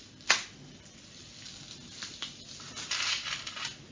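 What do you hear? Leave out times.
Rustling and crinkling of a plastic-covered diamond painting canvas being handled and smoothed flat on a table by hand.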